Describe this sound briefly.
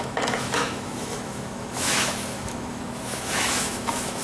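Scattered light clicks, taps and small rattles of a T25 Torx hand screwdriver turning screws out of a BMW R1200GS's plastic side panel, and the screws being handled. A steady low hum runs underneath.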